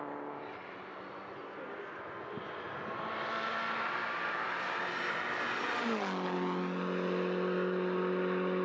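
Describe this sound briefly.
Mitsubishi Lancer Evolution VIII rally car's turbocharged four-cylinder engine under hard acceleration, its pitch climbing and breaking again and again as it is taken up through the gears. A couple of sharp cracks come near the gear changes.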